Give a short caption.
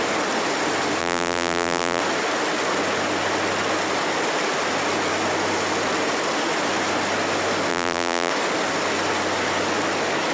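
Heavy farm machinery running steadily and loudly.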